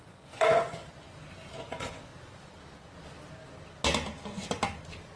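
Lid clanking against a stainless steel steamer pot as it is handled and set in place: one sharp ringing clank about half a second in, then a quick run of rattling clanks about four seconds in as the lid settles.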